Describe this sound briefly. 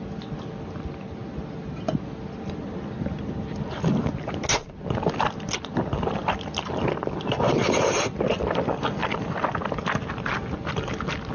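Close-miked eating: chopsticks clicking against the pan, and wide Chinese glass noodles lifted from thick spicy sauce, slurped and chewed with wet mouth sounds.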